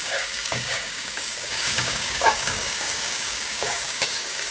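Chopped onions sizzling in hot oil in a non-stick wok as they are stirred with a spatula. A steady hiss runs throughout, with a couple of sharp clicks of the spatula against the pan.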